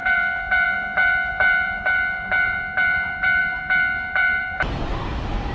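Japanese railway level-crossing warning bell ringing, a pitched ding repeated about twice a second with each strike fading. Nearly four and a half seconds in it cuts off suddenly to steady background noise.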